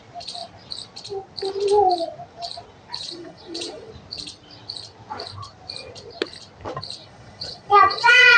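Steady chirping of short high chirps about twice a second, with faint scattered knocks; near the end a loud, high, drawn-out cry lasting about a second.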